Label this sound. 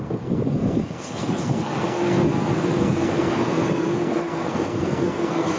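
train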